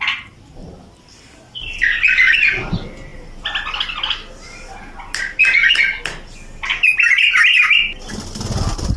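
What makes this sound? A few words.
bulbul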